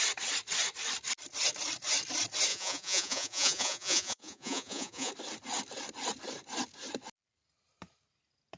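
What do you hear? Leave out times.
Wooden-framed bucksaw cutting through a log.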